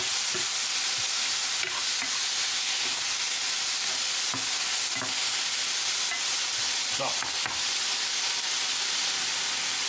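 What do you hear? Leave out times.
Chicken breast strips sizzling steadily as they sear in a hot frying pan on high heat, stirred with a spatula that scrapes and knocks sharply against the pan a few times.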